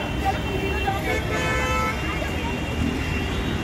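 Busy road traffic with a steady low engine rumble, and a vehicle horn honking in held tones during the first half or so.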